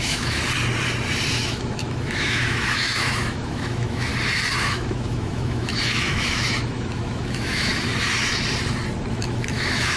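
A brush being drawn through a cat's fur in long strokes, about six of them, roughly one every second and a half.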